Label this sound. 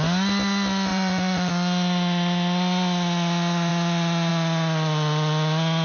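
chainsaw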